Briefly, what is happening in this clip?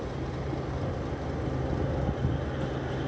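Diesel locomotive hauling a passenger coach pulls away from a station.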